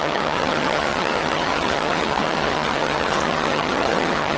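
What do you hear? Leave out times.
Rushing river water, a steady full rush.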